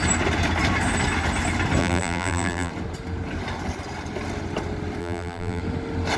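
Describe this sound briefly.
Kubota KX161-3 mini excavator's diesel engine running steadily while the boom and arm are worked.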